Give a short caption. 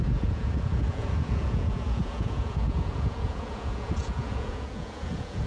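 Wind buffeting the microphone: a rough, fluttering low rumble that rises and falls.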